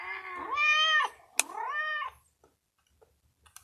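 A cat meowing: two drawn-out meows, each rising then falling in pitch, in the first two and a half seconds, followed by only faint ticks.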